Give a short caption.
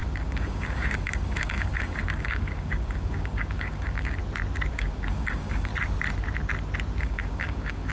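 A paintbrush stirring watery paint in the well of a plastic palette: faint, irregular little clicks and scratches of the bristles and handle against the plastic.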